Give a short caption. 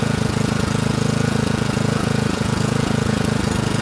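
A Toro Recycler lawn mower's Kohler engine running at idle with an uneven, fluctuating idle, its note swelling and easing in a slow repeating surge. The owner takes this for a carburetion problem.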